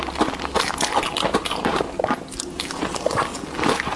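Close-miked crunching and chewing of crumbly green frozen ice: a dense, irregular run of sharp crunches, bite after bite.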